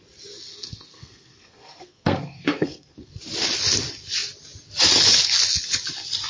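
Plastic bubble wrap being handled and pulled about: irregular crackling and rustling that starts about two seconds in and is loudest a little past the middle.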